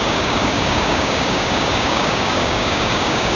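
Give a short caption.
River whitewater rushing steadily down a cascade over granite rock, a continuous even rush.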